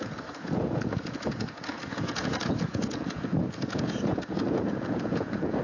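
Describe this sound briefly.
Garden railway train rolling along the track, heard from a wagon: a steady rumble with many irregular clicks and knocks from the wheels on the rails.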